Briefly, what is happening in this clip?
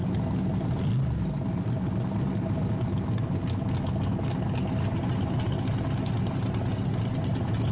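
Turbocharged drag-racing pickup engine idling with a steady rumble on the starting line.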